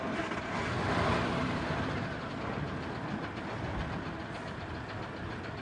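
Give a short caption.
Heavy military truck diesel engines running, cut into several shots.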